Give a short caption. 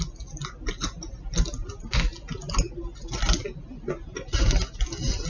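Close-up eating sounds: irregular sharp mouth clicks from chewing pizza.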